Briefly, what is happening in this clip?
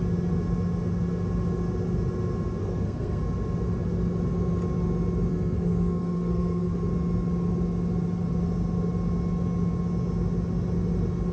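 Steady cabin noise inside a Boeing 717-200: its two rear-mounted Rolls-Royce BR715 turbofans running at a constant setting, a continuous low drone with a faint steady whine over airflow hiss.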